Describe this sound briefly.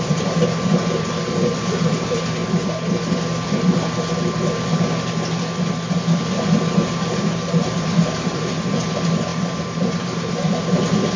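Reef aquarium's water circulation running steadily: a constant wash of moving water with a steady pump hum underneath.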